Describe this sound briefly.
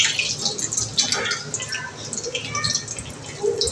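Potato puris (aloo kachori) deep-frying in hot oil in a steel kadhai, sizzling and crackling. A few sharp metal knocks come through, the wire skimmer striking the pan as the puris are turned.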